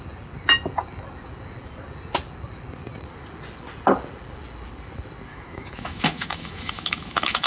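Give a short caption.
Crickets trilling on one steady high note throughout.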